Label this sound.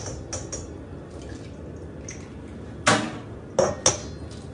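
water tap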